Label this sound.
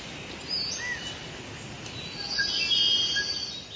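birds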